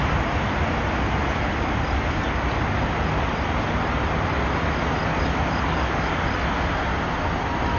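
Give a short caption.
Airbus A319's twin jet engines running at low taxi power as the airliner rolls toward the runway: a steady rumble.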